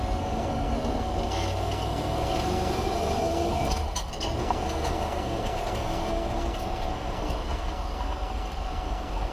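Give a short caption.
Race car engine heard from inside the cabin, revving up and down as the car is driven hard around the track, over a steady drone of road and wind noise.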